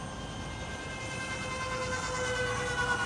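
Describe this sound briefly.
Electric ducted-fan whine from a GWS RC F-15 model jet in flight: a steady pitched whine that grows louder as the jet passes closest. The pitch sags.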